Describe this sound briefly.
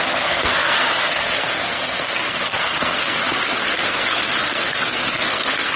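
Chicken wings deep-frying in a pot of very hot oil.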